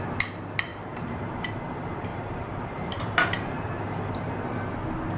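Spoons and forks clinking against dinner plates while eating: a scatter of light clicks in the first couple of seconds, then a louder clatter about three and a half seconds in, over a steady low hum.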